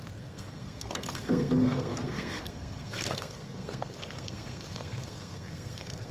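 Maple sap boiling in shallow steel evaporator pans, a steady low bubbling hiss, while a metal can scoop knocks against the pans a few times and pours sap from one pan into another. A brief low hum sounds about one and a half seconds in.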